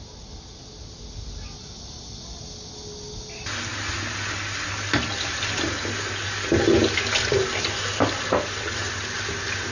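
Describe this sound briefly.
Kitchen tap running into a stainless steel sink and over a glass bowl while hard-boiled eggs are peeled under the stream, with a few sharp knocks along the way.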